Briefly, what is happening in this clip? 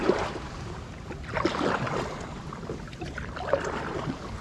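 Kayak paddle strokes.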